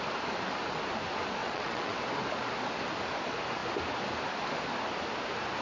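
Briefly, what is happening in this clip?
Steady rushing and burbling of a rocky stream's riffle and small cascade.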